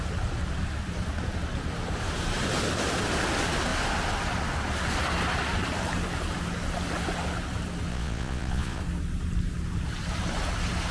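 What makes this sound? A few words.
waves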